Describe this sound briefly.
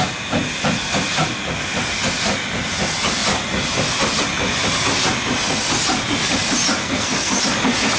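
C2-class narrow-gauge steam locomotive.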